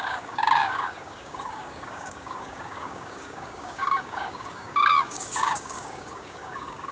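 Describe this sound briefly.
Domestic fowl calling outdoors in a run of short, repeated calls.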